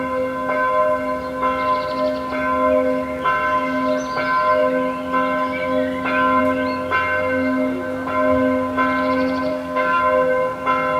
Niedertiefenbach - church bells and village ambience
church bell at 8pm, village sounds
(Sony PCM D50)
3 July, 20:05